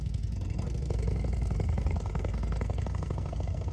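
Motorcycle engine running, a loud low rumble with rapid firing pulses that grows stronger about a second in.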